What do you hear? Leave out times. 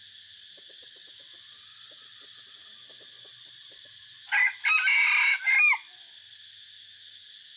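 Caged red junglefowl decoy roosters crowing in turn.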